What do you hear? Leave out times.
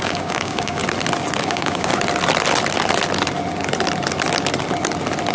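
Steady rain pattering.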